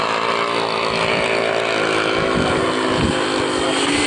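Engine of a large RC P-47 Thunderbolt model aircraft running steadily at low power as it sits and taxis on grass, with the throttle starting to open near the end.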